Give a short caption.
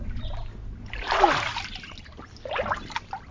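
Water splashing and sloshing in a shallow inflatable paddling pool as a child moves and slaps at the water, in several bursts.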